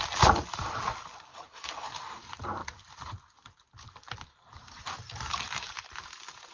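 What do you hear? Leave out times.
Crinkling and rustling of a USPS Priority Mail flat rate envelope being handled and opened.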